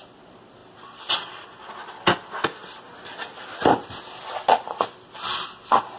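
Paperback coloring book being opened and its pages turned and pressed flat by hand: brief paper rustling and sliding, broken by about six sharp taps as the cover and pages are laid down and smoothed.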